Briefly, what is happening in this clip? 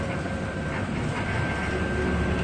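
Cabin noise of a city bus under way.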